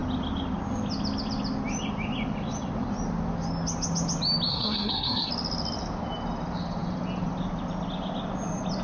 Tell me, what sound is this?
Soundscapes > Nature
Early morning birds 2
Early morning birds singing peacefully before the sun comes up! Sound was recorded on a iPhone14 pro max with a TX wireless mic.
Birds, Birdsong, Morning, Nature, Peaceful